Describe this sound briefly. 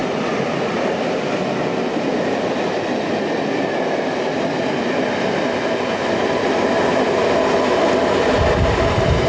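Train of Pullman coaches passing close at speed behind a steam locomotive: a steady rumble and rush of wheels on the rails.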